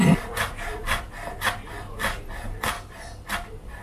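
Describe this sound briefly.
Kitchen prep sounds: a utensil scraping and tapping in quick, irregular strokes.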